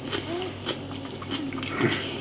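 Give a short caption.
A person chewing mouthfuls of a chicken burger with lettuce, close to the microphone: soft, wet chewing with a few short crunches and clicks scattered through.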